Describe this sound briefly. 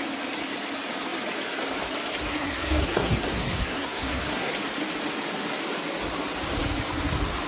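Shallow stream trickling and splashing over rocks into a still pool, a steady watery hiss.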